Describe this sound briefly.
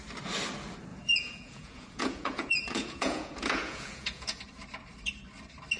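Irregular clicks and knocks of a treadmill's hard plastic display console housing being handled and worked loose during a display replacement.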